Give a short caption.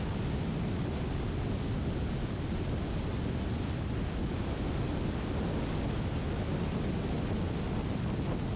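Steady wind rush across the microphone of a camera mounted outside on a moving Honda S2000, with tyre and road noise underneath.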